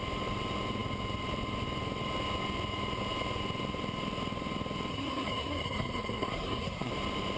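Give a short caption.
Helicopter in flight heard from a camera mounted on its exterior: a loud, steady engine-and-rotor drone with a constant high whine over a rushing noise.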